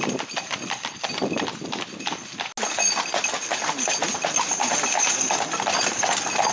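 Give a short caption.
Hooves of a pair of carriage horses clip-clopping steadily on a tarmac lane as they pull a carriage, the sound jumping in level several times as the shots change.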